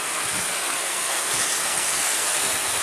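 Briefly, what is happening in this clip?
Flowing river water: a steady rushing hiss.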